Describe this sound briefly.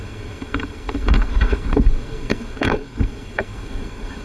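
Handling noise on a GoPro camera housing as its pole is swung around: a scattered run of sharp knocks and clicks.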